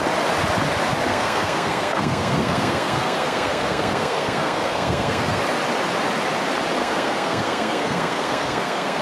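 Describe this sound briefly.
Little Firehole River rushing steadily, with occasional low buffets of wind on the microphone.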